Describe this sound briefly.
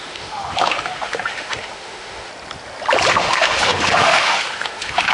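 Shallow lake water splashing as a released mirror carp of about 14 kg kicks its tail and swims off.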